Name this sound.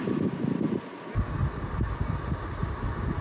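insect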